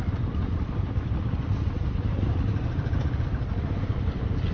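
Motorcycle engine running steadily, a dense low rumble.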